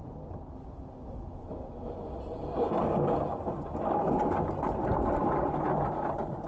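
Low rumble of a vehicle on the road. About two and a half seconds in it breaks into a run of loud bangs and crunching that lasts several seconds and then fades: a vehicle collision.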